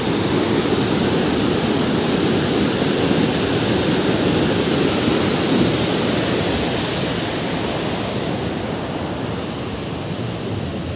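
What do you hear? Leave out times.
Floodwater rushing down a dam's open spillway.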